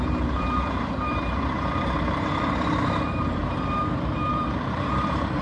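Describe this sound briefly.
Truck's reversing alarm beeping in a steady repeating pattern over the truck's engine running.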